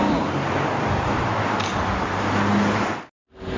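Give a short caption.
Mercedes-AMG GT R Pro's twin-turbo V8 running at low speed among city street traffic.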